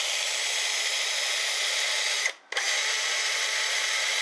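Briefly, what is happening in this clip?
Black & Decker 20V Max Matrix cordless drill (BDCDMT120) running with no load, its motor and chuck spinning in a steady whine.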